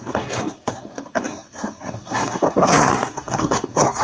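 A package being pulled and worked at by hand to get it open: a run of crinkling, tapping handling noises, with a louder rush of noise about three seconds in.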